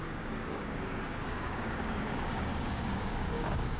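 Motor vehicle noise: a steady road-vehicle rumble that swells slightly near the end, with a faint click about three and a half seconds in.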